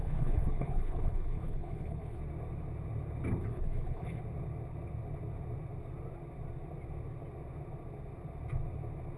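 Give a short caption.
A 1995 Jeep Wrangler YJ driving a rough dirt trail: engine and drivetrain running, muffled through a waterproof camera housing, with scattered knocks.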